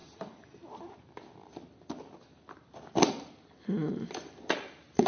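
A child's hands handling a plastic colour box and lifting off its hexagonal plastic lid: a few light plastic clicks and knocks, the loudest about three seconds in. A short voice-like sound comes a little after the loudest knock.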